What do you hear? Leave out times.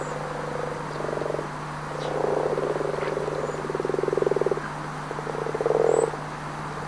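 Frogs croaking: repeated low croaking calls, some short and some drawn out, over a steady low hum, with faint short high chirps here and there.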